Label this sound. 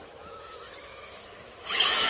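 RC car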